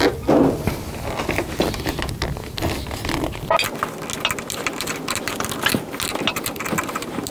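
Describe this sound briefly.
A metal hand tool clicking and tapping against a refrigerator door's plastic liner as it pushes the edge of a new door gasket in underneath. The clicks are scattered and irregular, with a few sharper, louder ones.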